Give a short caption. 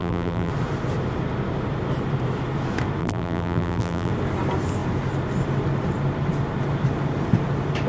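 Street noise.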